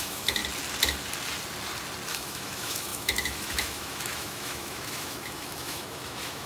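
Fried rice sizzling in a wok as a metal spatula stirs and scrapes through it, with scattered clinks of the spatula against the wok, most of them in the first half.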